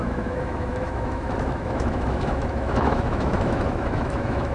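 Car driving on a narrow road, heard from inside the cabin: steady engine and tyre noise with a thin steady whine. A single sharp knock sounds about three seconds in.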